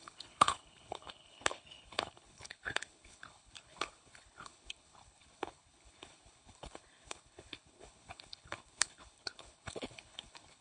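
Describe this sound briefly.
Close-miked chewing of red sileti (slate pencil): a run of irregular, crisp crunches.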